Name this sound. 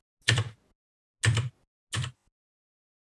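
computer click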